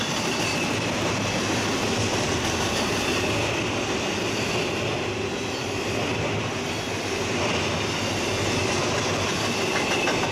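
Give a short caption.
Cars of a CSX intermodal freight train rolling steadily past on the rails.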